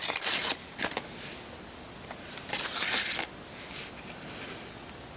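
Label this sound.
wax paper wrapper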